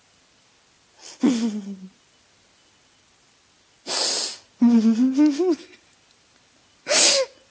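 A person's wordless vocal sounds: a breathy cry about a second in, a hiss and then a drawn-out wavering moan in the middle, and two short cries near the end.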